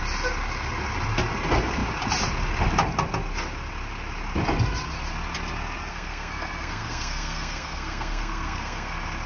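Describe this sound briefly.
Front-loader garbage truck's diesel engine running steadily, with a dozen or so sharp metal knocks and clunks as its forks work up to a dumpster.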